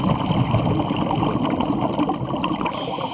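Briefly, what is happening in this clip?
Scuba diver breathing through a regulator, heard underwater: long rushing bursts of exhaled bubbles alternate with the regulator's brief high hiss on each inhale, about four breaths in all.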